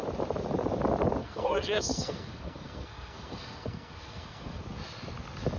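Wind buffeting the microphone of a camera on a moving bicycle, loudest in the first second and a half, then easing to a lower rumble with scattered small clicks and rattles.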